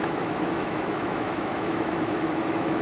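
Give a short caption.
Boeing 747-400's General Electric CF6-80C2 turbofan engines at low power, heard from inside the cabin while taxiing.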